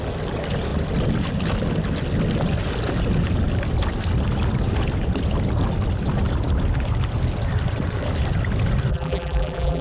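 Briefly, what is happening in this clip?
Water splashing and gurgling steadily as a pedal-powered waterbike moves through the water, with a low rumble underneath.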